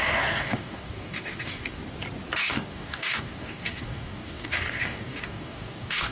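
Two short squirts from a small 30 ml pump spray bottle of homemade food-colouring ink, about two and a half and three and a quarter seconds in, with faint handling ticks and rustles of paper and stencil around them.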